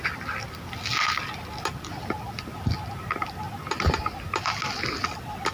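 Footsteps and small movements on dry grass and stony ground: faint scattered crunches with a few sharp clicks, the sharpest about four and a half seconds in.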